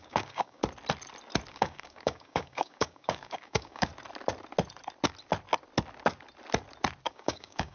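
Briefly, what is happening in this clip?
A horse walking on dirt.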